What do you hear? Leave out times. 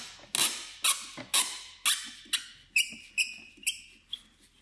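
A Torx fastener in a car's plastic windscreen cowl panel being turned out with a hand tool.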